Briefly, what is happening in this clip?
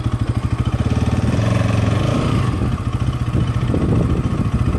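Bajaj Pulsar NS200 single-cylinder motorcycle engine running steadily under the rider.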